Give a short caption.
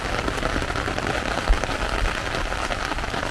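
Steady rain pattering on an umbrella held overhead, a dense even patter with a low rumble underneath.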